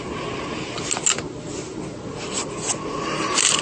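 Handling noise from binoculars with a rubber-strap bino clamp being turned in the hand: soft rubbing, with two quick clicks about a second in and a sharper click near the end.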